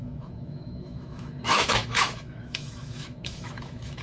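Paper trimmer blade sliding through cardstock: a short, loud slicing scrape about two seconds in. Then come a couple of fainter rustles as the paper is moved.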